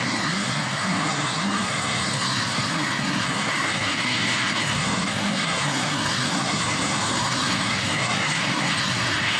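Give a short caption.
Eurocopter AS332 Super Puma helicopter running on the ground with its rotor turning: steady noise from its twin turboshaft engines and rotor.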